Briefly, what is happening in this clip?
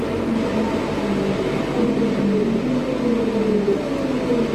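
Class 323 electric multiple unit's traction motors whining down in pitch over the train's running noise as it brakes into a station, several falling tones together.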